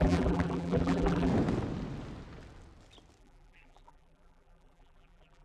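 A homemade landmine exploding: a sudden loud blast about a quarter second in, a second surge about a second in, then rumbling away over the next two seconds.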